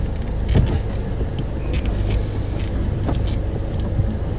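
Steady low rumble of a car's engine and road noise heard from inside the cabin while it is driven, with a few faint soft clicks.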